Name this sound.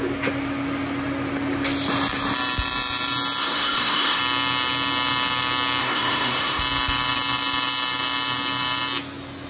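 TIG welder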